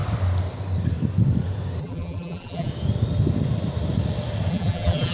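Electric motor whine of a radio-controlled car, rising in pitch a couple of seconds in and falling again about five seconds in before holding a steady tone, over a low, uneven rumble.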